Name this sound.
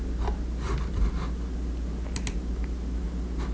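computer mouse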